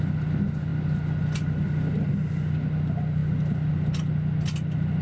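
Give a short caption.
KiHa 85 series diesel railcar running at speed, heard inside the passenger car.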